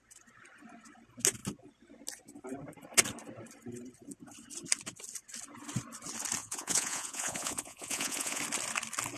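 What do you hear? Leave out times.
Thin plastic barrier sleeve crinkling and rustling as it is pulled over and wrapped around a tattoo machine and its cord, with scattered small clicks and taps.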